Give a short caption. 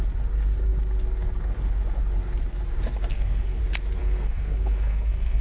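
Car driving slowly on a gravel road, heard from inside the cabin: a steady low rumble of engine and tyres with a faint wavering engine hum, and scattered clicks and rattles from the loose surface.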